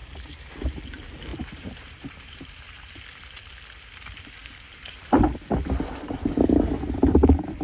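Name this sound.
microphone buffeting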